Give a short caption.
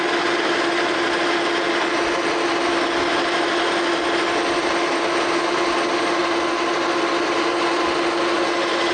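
Monarch Model K metal lathe running under a roughing cut, a carbide-insert tool turning down the diameter of a steel shaft. It makes a steady cutting hiss over a constant tone from the running machine.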